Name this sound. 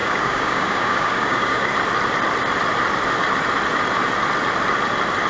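river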